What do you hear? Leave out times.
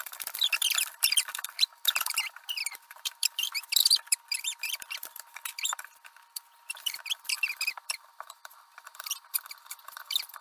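Cardboard jigsaw puzzle pieces being handled on a wooden table: a quick, dense run of light clicks, taps and slides as pieces are turned over, dropped and pressed into place, with a faint steady high hum underneath.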